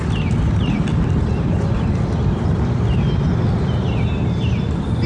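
A horse's hoofbeats, muffled on soft dirt arena footing, over a steady low rumble, with short downward bird chirps now and then.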